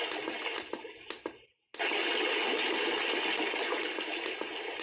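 Brook sleep sound, a recording of running water, playing from the Sharp alarm clock's speaker and getting quieter in steps as the volume is lowered, with quick clicks about three a second. It cuts out briefly about two seconds in, comes back loud and fades again.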